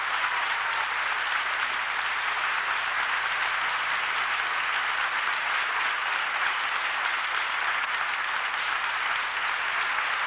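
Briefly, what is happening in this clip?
Large audience applauding steadily, dense clapping right after the final chord of a flamenco guitar piece.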